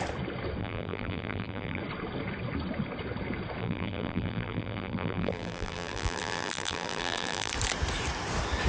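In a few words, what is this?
stream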